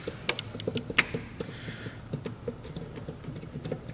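Irregular light clicks and taps of metal tools and parts, several a second with a few sharper knocks, while a car's intake manifold is being worked loose.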